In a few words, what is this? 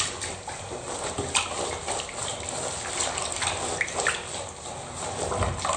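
bathwater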